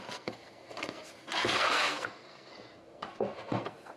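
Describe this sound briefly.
Hands opening a trading-card box and the tin packed inside it: many taps and clicks, with longer stretches of scraping and rustling as cardboard and metal are slid and pulled apart.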